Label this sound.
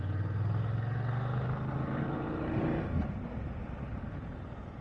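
motorcycle engine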